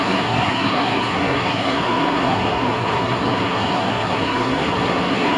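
Steady road and engine noise of a car driving, heard from inside the car.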